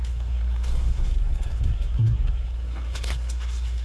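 Light clicks and taps of opened trading-card packs and cards being gathered and set down on a tabletop, a handful of small knocks spread through, over a low steady hum.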